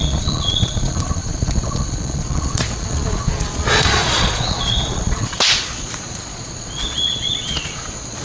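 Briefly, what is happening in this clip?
Forest ambience: birds chirping in short phrases on and off over a steady high hum, with scattered sharp snaps and crackles from a small wood campfire.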